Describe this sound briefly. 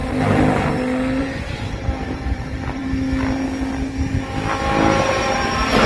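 SAB Goblin Black Thunder 700 electric RC helicopter spooling up.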